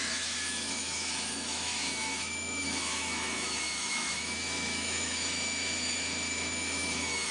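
Stationary woodworking machine running steadily as it cuts a block of oak, with a steady high whine over the cutting noise.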